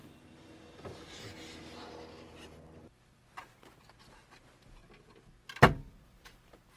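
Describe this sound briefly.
Door and power-window sounds of a 1967 Cadillac Eldorado.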